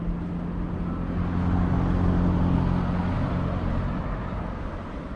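A motor vehicle driving past on the road, its low engine hum swelling to a peak about one and a half to two and a half seconds in and then fading away.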